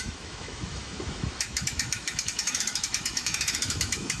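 Rapid metallic clicking, like a ratchet, from the hitch-mounted metal rig being worked by hand. A short run of clicks comes at the start and a longer run from about one and a half seconds to four seconds, followed by a brief pitched sound near the end.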